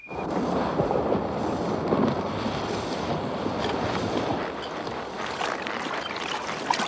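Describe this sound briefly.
A river breaking up in the spring thaw: loud rushing water with frequent cracks and crunches of ice floes.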